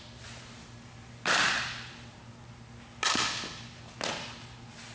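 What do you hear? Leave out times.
A series of about ten sharp softball impacts, each echoing in a large indoor hall.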